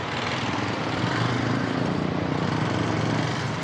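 Street traffic: motor vehicle engines running steadily close by.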